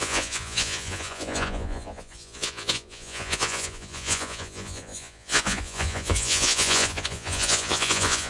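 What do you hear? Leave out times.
Hands crushing and crumbling blocks of gym chalk and loose chalk powder: a steady run of dry crunching and crackling, with chunks snapping apart.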